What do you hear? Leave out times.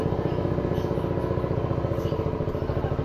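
An engine running steadily, with a fast, even throb.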